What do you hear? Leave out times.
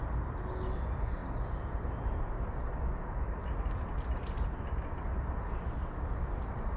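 A few wild bird calls over a steady low background rumble.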